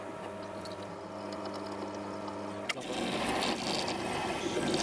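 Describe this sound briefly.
Drill press running with a steady motor hum.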